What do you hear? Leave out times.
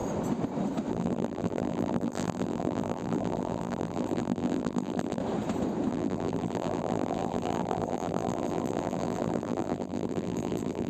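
Kalka–Shimla narrow-gauge toy train running, heard from an open carriage window: a steady rumble of wheels on the rails.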